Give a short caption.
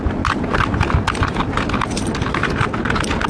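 Round plastic typewriter-style keycaps being pressed onto and pulled off the red switches of a mechanical keyboard by hand: irregular sharp plastic clicks and clacks, some in quick runs, others single and louder.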